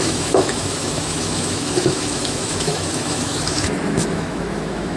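A steel spoon knocking against steel cookware as boiled chicken pieces are scooped from the pan into a bowl: one sharp clink about half a second in and a fainter one about two seconds in, over a low steady hiss.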